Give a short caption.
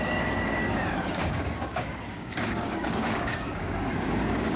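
Automated side-loader garbage truck working a curbside pickup.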